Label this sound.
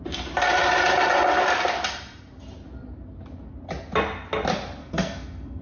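ice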